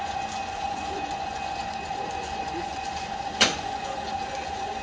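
Plasmapheresis machine running during a donation, its centrifuge and pumps making a steady mechanical hum with a constant tone, and one sharp click a little over halfway through.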